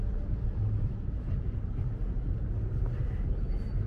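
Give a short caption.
Outdoor city ambience: a low, uneven rumble of street traffic mixed with wind buffeting the microphone.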